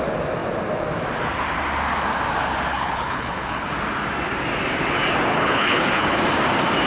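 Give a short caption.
Airbus A380 jet engines roaring as the four-engined airliner passes, with slowly sweeping tones through the roar.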